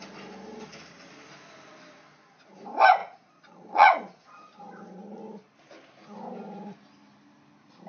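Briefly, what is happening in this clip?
Small terrier barking at a garbage truck outside the window.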